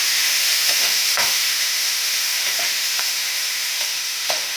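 Diced potatoes and freshly added chopped tomatoes sizzling in hot oil in a kadhai while a metal spatula stirs them, with a few sharp knocks of the spatula against the pan, the clearest about one and a half seconds in and near the end.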